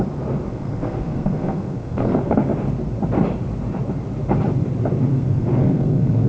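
Cabin running noise of a JR 381-series tilting limited-express train at speed on curving track: a steady low rumble with irregular knocks and rattles.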